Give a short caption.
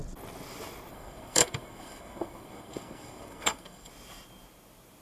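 Inside a car in an automatic car wash.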